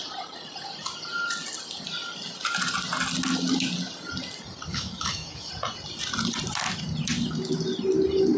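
Small birds feeding at a seed feeder: irregular taps and clicks of beaks pecking at seed and the feeder, with one sharper knock about six and a half seconds in.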